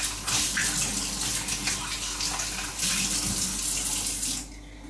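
Kitchen tap running, rinsing out a drinking bottle; the water stops shortly before the end.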